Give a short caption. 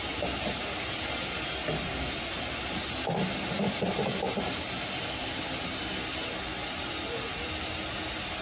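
A steady hiss that starts suddenly and holds evenly.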